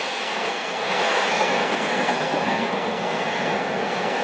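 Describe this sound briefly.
JR Freight EF66-100 electric locomotive and its long container train passing through a station without stopping.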